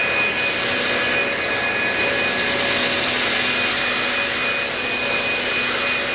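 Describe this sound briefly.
Several corded electric leaf blowers running at once: a steady high whine over a rush of air.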